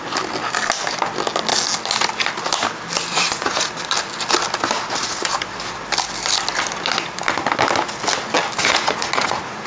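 A toy's clear plastic blister pack and cardboard backing card being crinkled and torn open by hand: dense, irregular crackling and crinkling.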